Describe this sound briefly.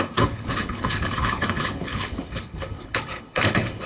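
A screwdriver tightening the screws of a CPU heatsink onto a computer motherboard: a run of small metal clicks, taps and knocks.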